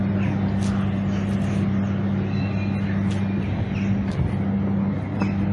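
A steady low hum, with crows cawing now and then.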